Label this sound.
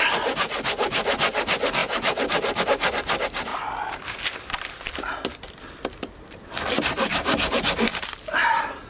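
hand saw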